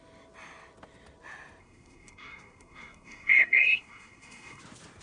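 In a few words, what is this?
whistle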